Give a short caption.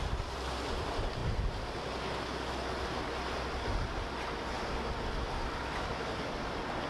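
Wind rumbling on the microphone over choppy canal water sloshing and lapping below.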